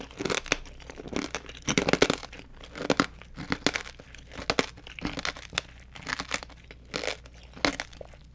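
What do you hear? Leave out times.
Close-up chewing of a candied strawberry, its hard sugar shell crunching and crackling in irregular clicks.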